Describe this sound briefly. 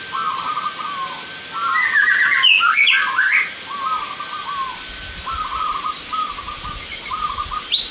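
Many zebra doves (perkutut) singing at once: a steady run of short cooing notes.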